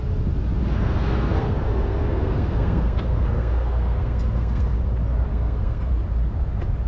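Steady wind noise on a GoPro action camera's microphone during an electric scooter ride, heavy and low, with street traffic beneath it and a few light ticks.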